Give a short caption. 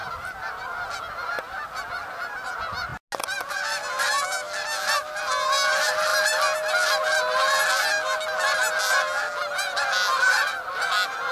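A large flock of Canada geese honking in flight: a dense, unbroken chorus of many overlapping calls.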